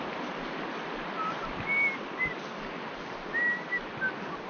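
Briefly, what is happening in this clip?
Small mountain stream running over shallow riffles: a steady hiss of flowing water.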